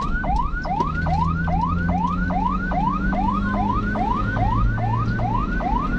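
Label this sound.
siren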